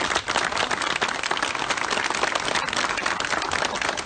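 Crowd breaking into loud applause, dense clapping starting suddenly at the outset.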